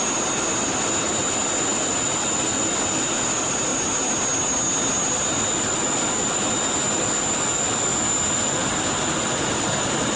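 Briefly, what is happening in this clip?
Steady cockpit noise of a Mirage III cruising at altitude: the Atar 09C turbojet and the rush of air, even and unchanging, with a thin high whine.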